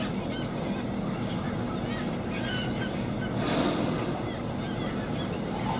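A flock of gulls calling over feeding humpback whales: many short, scattered cries over a steady low hum, with a brief louder whoosh a little past the middle.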